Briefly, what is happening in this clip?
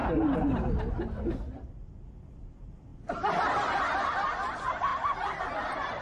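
Snickering, chuckling laughter.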